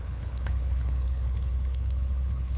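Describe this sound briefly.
Salted fish frying in a small pan of hot oil, a fine steady crackling sizzle, under a steady low rumble.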